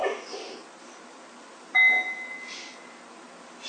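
A meditation bell struck once about two seconds in, giving a clear high ring that fades within about a second, marking the close of the talk before the dedication.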